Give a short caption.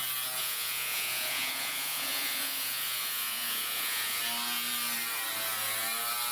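Angle grinder with a cutting wheel slicing through the steel rear fender to radius the wheel-well opening.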